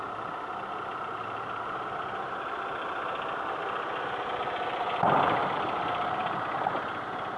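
Distant fireworks: one sharp boom about four and a half seconds in, followed by a couple of faint pops, over a steady background hum.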